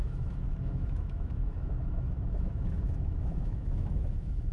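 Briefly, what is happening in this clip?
Vehicle cabin noise while driving slowly on a gravel and dirt track: a steady low rumble of engine and tyres, with faint crunches from the gravel.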